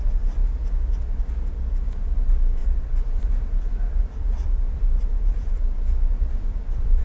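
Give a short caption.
A pen writing on paper in short, irregular strokes, over a steady low hum.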